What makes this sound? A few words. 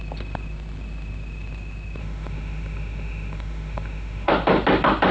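horse hooves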